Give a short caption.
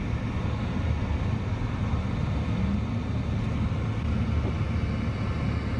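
Steady low rumble of a car's engine and tyres heard from inside the cabin while rolling slowly.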